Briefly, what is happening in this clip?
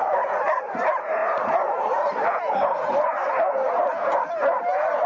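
A team of harnessed sled dogs barking together, many voices overlapping in a dense, continuous chorus. This is the din a stopped team typically makes while eager to run.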